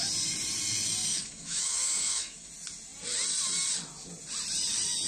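Electric motors of a LEGO Technic gantry robot whirring in four quick bursts, each with a whine that rises and falls in pitch as the axes speed up and stop, with short pauses between moves.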